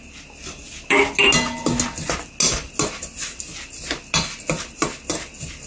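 Metal chopsticks stirring elm seeds and flour in a stainless steel bowl: irregular clicks and short scrapes as the chopsticks knock and drag against the bowl.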